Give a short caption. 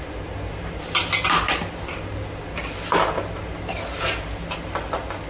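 Plastic ladoo mould clicking and knocking against steel dishes as churma is packed into it and turned out.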